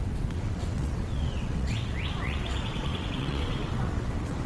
Glen Cedar Bridge - Glen Cedar Bridge after rain
Recorded (with Zoom H5) on the Glen Cedar pedestrian bridge. Some rain can be heard falling from the trees.